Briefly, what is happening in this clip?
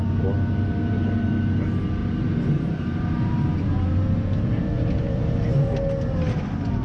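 Caterpillar 994 wheel loader's V16 diesel engine heard from inside the cab, running steadily with its pitch rising and falling as the loader works.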